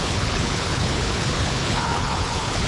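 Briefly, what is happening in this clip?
Waterfall and rushing white water in a rocky gorge: a loud, steady rush of water.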